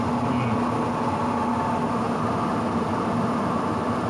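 Furnace blower running with a steady hum and rushing air, sounding bad: a failing blower motor, called "a very bad blower".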